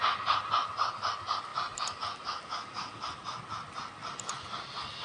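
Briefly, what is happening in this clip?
Trix HO scale Flying Scotsman model steam locomotive running past with its coaches.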